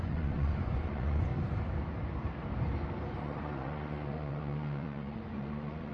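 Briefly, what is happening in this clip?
Steady low rumble of outdoor urban street noise, with faint voices in the background.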